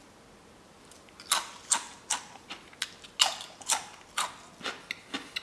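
Fully cooled, crisp homemade potato chips cracking and crunching: a string of sharp snaps begins about a second in, the sign that the chips are extremely crispy.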